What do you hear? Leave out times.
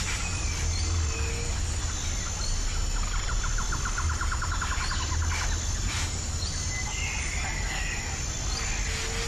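Wild birds chirping and trilling over a steady, high-pitched chirring of insects such as crickets, with a low rumble underneath.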